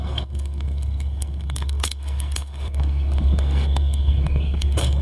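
Resinous spruce kindling catching fire in a small folding metal wood stove, crackling with many small snaps and two sharper pops about two and two and a half seconds in, the fire growing gradually louder.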